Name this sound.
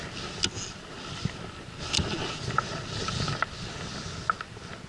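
fishing reel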